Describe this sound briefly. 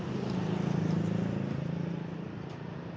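Road traffic going by: a steady wash of engines and tyres.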